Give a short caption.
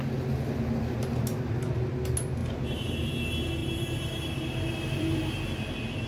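A steady low background rumble.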